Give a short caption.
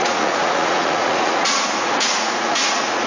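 Lead cathode casting machine running.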